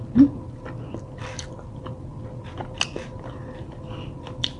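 A person chewing and eating with a metal fork, with a few light, sharp clicks of the fork against the food tray. A short low hum of voice comes about half a second in. A faint steady electrical hum runs underneath.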